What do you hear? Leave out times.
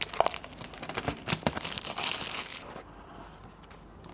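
Paper and cardboard phone packaging being torn open and handled.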